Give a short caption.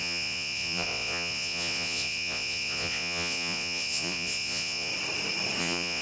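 Crickets trilling steadily, a faint continuous high-pitched chorus.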